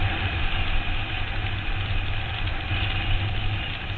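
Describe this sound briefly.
Wind buffeting the microphone of a helmet camera on a downhill mountain bike running fast down a dirt trail, with the uneven rumble of the tyres on the rough track.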